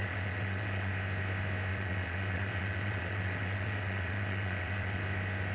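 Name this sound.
hum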